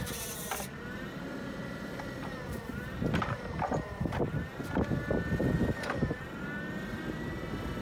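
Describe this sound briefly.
Jungheinrich TFG435 LPG forklift running, its engine and hydraulic whine sagging and recovering several times.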